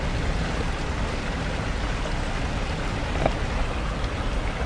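Steady rush of river water flowing under the bridge, with one brief faint click about three and a half seconds in.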